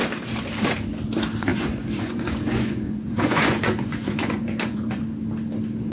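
Black plastic bag of harvested lemon balm rustling and crinkling as a cat shifts about inside it and a hand holds the bag open, in soft scattered crackles with a louder one about three and a half seconds in. A steady low hum runs underneath.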